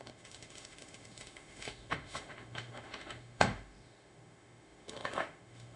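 A tarot deck being shuffled by hand: a run of light card clicks and rustles, with one sharp tap a little past halfway.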